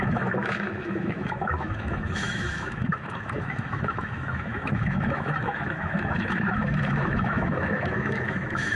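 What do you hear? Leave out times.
Underwater sound picked up by a camera in the water: muffled water movement and gurgling.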